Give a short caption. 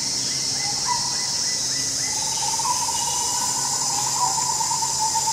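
Steady high-pitched drone of insects, with scattered short chirping calls throughout.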